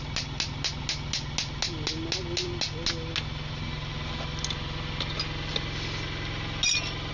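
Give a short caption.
Hammer blows on metal gearbox parts as a Mahindra Bolero pickup gearbox is taken apart.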